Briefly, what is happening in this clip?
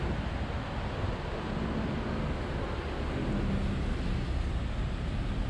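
Steady noise of busy city traffic on wet roads, mixed with wind rumbling on the microphone.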